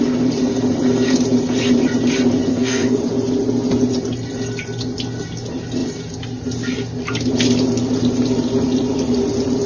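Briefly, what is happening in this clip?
Kitchen faucet running, its stream splashing over a terracotta clay pan lid and into a stainless steel sink as the lid is rinsed by hand.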